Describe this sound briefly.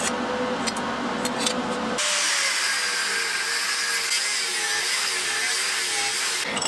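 Angle grinder with a thin cut-off disc cutting through thick steel flat bar, its whine wavering as the disc loads up in the cut.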